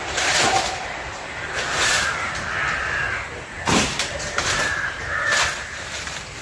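Crows cawing several times, with a single sharp knock about four seconds in.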